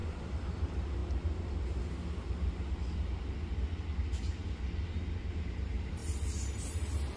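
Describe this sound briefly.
Bilevel Amtrak passenger cars rolling past close by: a steady low rumble of steel wheels on the rails, with a few sharp clicks.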